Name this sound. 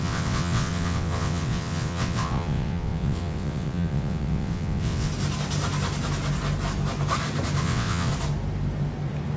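paintbrush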